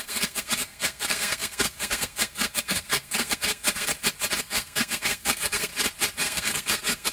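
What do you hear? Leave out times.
Two Deci Bull Blinky strobe fountains burning together: their pressed strobe pellets pop continuously in a dense, rapid, irregular crackle. The sound starts abruptly.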